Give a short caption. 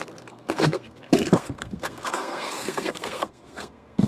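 Cardboard shipping case being handled and opened, with hobby boxes pulled about inside it: an irregular run of cardboard scrapes, knocks and rustling.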